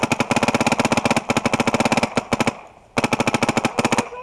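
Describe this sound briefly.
Paintball marker firing two rapid strings of shots close to the microphone.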